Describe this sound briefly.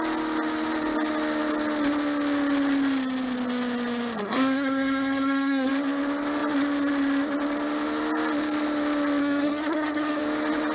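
Motorcycle engine running hard while under way, with wind rushing past.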